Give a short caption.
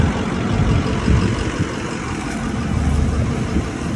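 Steady low rumble of a vehicle engine idling.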